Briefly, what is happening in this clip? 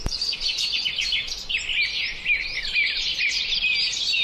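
A chorus of many small birds chirping and trilling at once, high-pitched and unbroken.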